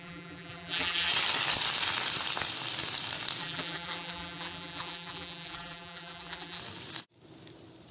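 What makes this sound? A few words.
tempering oil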